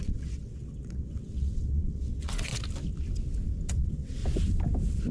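Scattered knocks and rustles of a landed snook being handled in a landing net against the kayak, over a steady low rumble. The sharpest knocks come right at the start, about two seconds in, and near the end.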